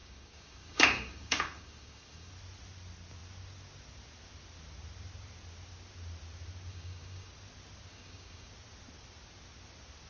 Sound effects > Objects / House appliances
The sound of my teapot heating up--includes sizzle in the beginning from something that fell in the burner.